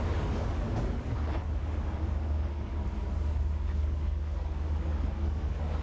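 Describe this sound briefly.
Aluminium fishing boat underway on the open ocean: the outboard motor running steadily under water rushing along the hull, with heavy wind buffeting the microphone as a steady low rumble.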